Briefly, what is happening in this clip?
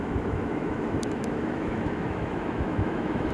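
ED4M electric multiple unit approaching along the track, a steady rumble of wheels and running gear growing slowly louder.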